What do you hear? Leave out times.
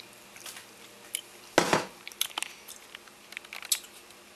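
A glass of iced tea with ice set down on a countertop.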